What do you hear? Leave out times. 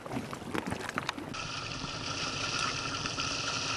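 River water lapping and wind on the microphone, with many scattered small clicks.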